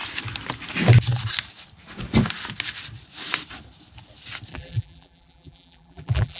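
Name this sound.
screwdriver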